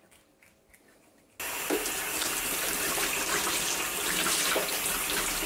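Kitchen tap running water over a freshly scaled garfish held in the hands, splashing into a plastic washing-up bowl in the sink as the loose scales are rinsed off. The water starts suddenly about one and a half seconds in, after near silence, with a small knock just after.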